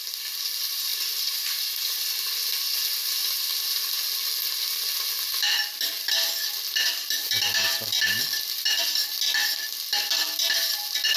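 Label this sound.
frying pan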